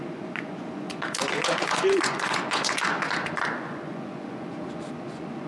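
Two sharp clicks of carom billiard balls striking each other, then a short burst of scattered applause from a small audience lasting about two and a half seconds, greeting a scored point.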